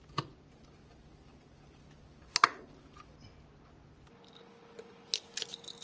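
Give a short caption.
Small metal clicks and scrapes as the rusty steel feeder parts are handled and pried with a metal rod.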